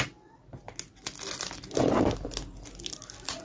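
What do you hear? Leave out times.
Plastic shrink wrap on a smartwatch's cardboard retail box being peeled and torn off, crinkling. A few sharp clicks of the box being handled come first.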